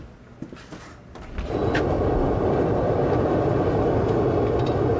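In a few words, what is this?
forging hammer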